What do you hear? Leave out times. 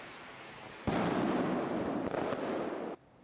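Homemade aerial fireworks bursting.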